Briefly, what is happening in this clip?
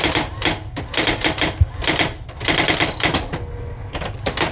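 Typewriter keys clacking in quick runs of keystrokes with short pauses between them.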